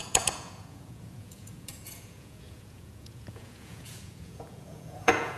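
A metal spoon clinks a few times against a ceramic bowl of half-frozen lemon sorbet as it is worked to break up the ice crystals. Near the end comes one louder knock of something set down on the counter, over a low room hum.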